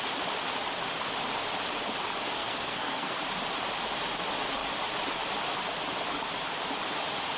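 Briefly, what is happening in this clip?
Waterfall cascading down a rocky slope into a boulder-strewn stream: a steady, unbroken rush of falling water.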